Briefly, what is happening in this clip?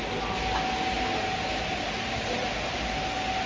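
Steady rumbling room noise with a constant mid-pitched hum, and a few faint clicks.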